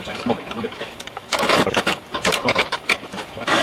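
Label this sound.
aerosol spray can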